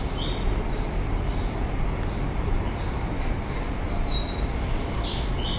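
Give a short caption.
Night-time outdoor ambience: many short, high chirps overlapping over a steady low rumble.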